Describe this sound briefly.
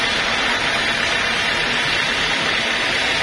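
Band sawmill running, its vertical blade cutting lengthwise through a large hardwood log in a steady, unbroken hiss.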